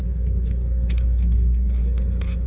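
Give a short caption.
Scattered small clicks and crisp scrapes of handling as a granulated adhesive grip panel is pressed and readjusted onto a Mossberg MC2C pistol frame. A steady low hum runs underneath.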